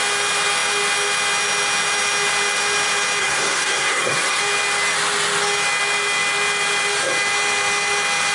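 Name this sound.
CNC router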